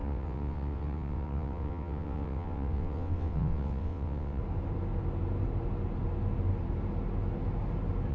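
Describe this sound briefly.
Route bus heard from a passenger seat inside the cabin: a steady engine drone with level whining tones over it, running without a break, with a few faint rattles.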